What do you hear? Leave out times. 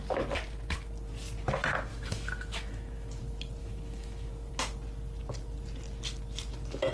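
Close-miked eating of a boiled giant lobster: biting and chewing the claw meat, with scattered sharp cracks and clicks from the shell being handled, over a faint steady hum.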